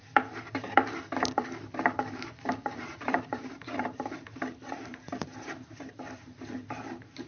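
Hands rubbing and scraping as a chopped greens filling is spread over rolled dough in a round metal tray: quick irregular strokes, several a second.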